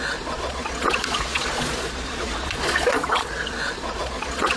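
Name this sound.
water splashing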